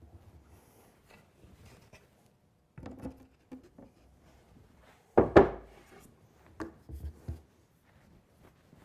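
Wooden drawer boxes handled on a workbench: scattered light knocks and scrapes of wood on wood, with one louder knock about five and a half seconds in.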